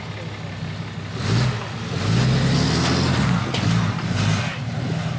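Lifted Ram heavy-duty diesel pickup on 44-inch tyres pulling away slowly. Its engine hum grows louder as it accelerates about a second in, holds for a couple of seconds, then eases off.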